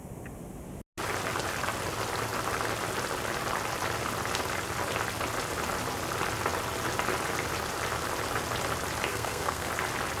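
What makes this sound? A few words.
cooking pan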